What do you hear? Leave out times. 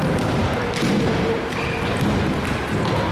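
Futsal ball being kicked and bouncing with dull thuds on a wooden sports-hall floor, among players' running steps and shouts, all echoing in the large hall.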